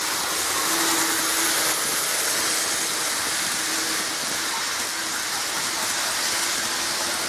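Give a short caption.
N-gauge model train, a Kintetsu 22600 and 12200 series limited-express set, running on sectional track: a steady hiss of wheels and motor with a faint hum.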